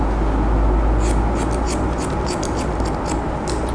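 Barber's hair scissors snipping hair in a quick run of crisp snips, about five or six a second, starting a little over a second in, as a palm-to-face cut is made through a combed section.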